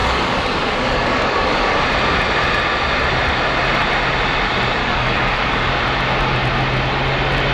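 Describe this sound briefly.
Twin IAE V2500 turbofan engines of a KC-390 military transport running steadily as it rolls along the runway.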